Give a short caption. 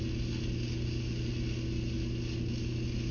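Electric arc welding of steel angle-iron brackets onto a lawn tractor frame.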